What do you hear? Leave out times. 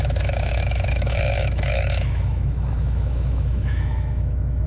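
Large conventional big-game reel working line during a fight with a yellowfin tuna.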